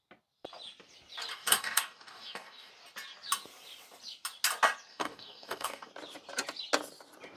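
Irregular light clicks and knocks of a plastic bug zapper being handled and hung up on a hook.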